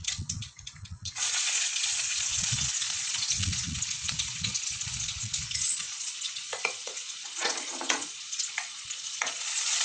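Mustard seeds crackling in hot oil, then chopped onion tipped into the pan about one and a half seconds in, setting off a loud steady sizzle. A wooden spatula then stirs the onion, with scattered clicks and scrapes in the pan.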